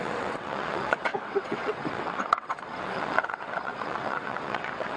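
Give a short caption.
Steady rushing of a river flowing over a waterfall.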